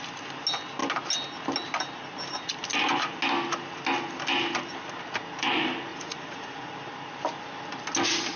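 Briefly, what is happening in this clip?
Irregular metal clinks, knocks and scrapes of a ratchet and wrench being fitted onto the bolts of a truck's cab shock absorber.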